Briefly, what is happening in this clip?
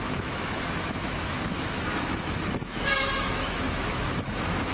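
Steady loud vehicle and traffic rumble.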